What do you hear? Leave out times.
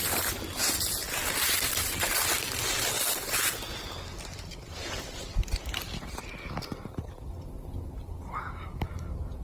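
Footsteps crunching through dry leaf litter and pine needles.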